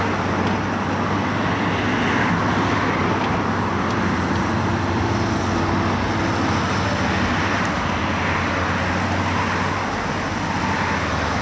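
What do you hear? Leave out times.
Komatsu 160 hydraulic excavator's diesel engine running steadily while it digs, a constant low drone mixed with the noise of road traffic.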